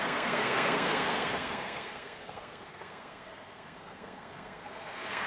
六塊厝, Tamsui Dist., New Taipei City - the waves
Aircraft flying through, Sound of the waves
Zoom H2n MS+XY